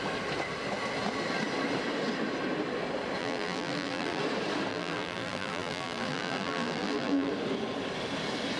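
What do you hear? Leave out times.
Container flat wagons of a freight train rolling past close by: a loud, steady noise of steel wheels on rail with clattering over the rail joints and a faint steady whine.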